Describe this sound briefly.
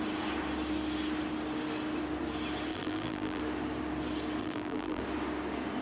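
Swiss narrow-gauge diesel rack locomotive (MGB HGm 4/4) running past, its diesel engine giving a steady hum.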